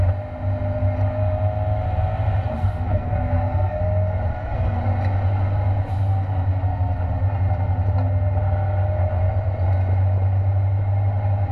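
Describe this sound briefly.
Ford Escort Mk2 race car's Cosworth engine running hard under racing load, heard from inside the cockpit, its revs rising and falling continuously. There is a strong low rumble beneath it and a few sharp clicks.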